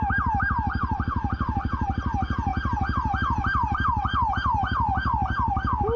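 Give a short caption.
Emergency vehicle siren in a fast yelp.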